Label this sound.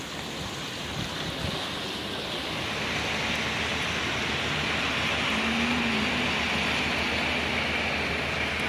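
ambient noise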